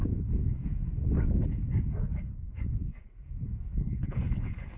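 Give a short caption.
Nine-week-old German shepherd puppy giving a few short whimpers over a steady low rumble.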